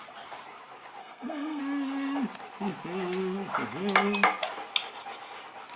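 Knife and fork clinking and scraping on a plate. A voice hums a long, level 'mmm' about a second in, then a two-part 'mm-hmm' in the middle.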